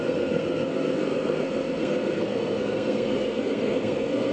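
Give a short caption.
RC model MAN truck driving slowly with a steady engine-like drone.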